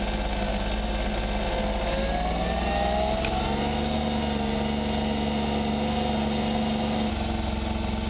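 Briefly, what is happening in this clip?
Massey Ferguson 1020 compact tractor's diesel engine running steadily.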